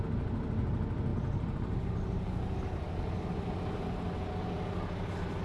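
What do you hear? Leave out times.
MAN TGS 32.400 truck's six-cylinder diesel engine idling steadily, heard from inside the cab.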